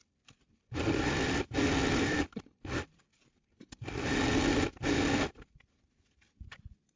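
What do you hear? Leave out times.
Sped-up sounds of work on a coat.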